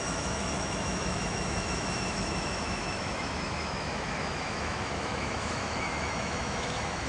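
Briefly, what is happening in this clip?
EMD SD70ACe diesel locomotives of a freight train running as they approach.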